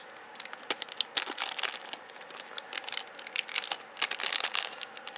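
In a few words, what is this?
plastic packet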